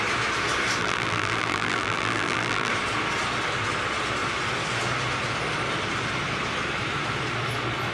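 Märklin model train running on the layout track: a steady whir and rumble of motor and wheels on rails, with a few faint clicks.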